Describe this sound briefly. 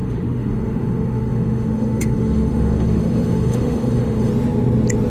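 Sparse light clinks and short chime-like rings of glass over a faint low hum.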